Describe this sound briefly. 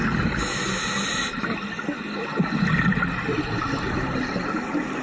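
Scuba diver breathing through a regulator underwater. Each breath is a short hiss on the inhale.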